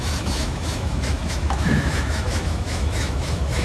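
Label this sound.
paintbrush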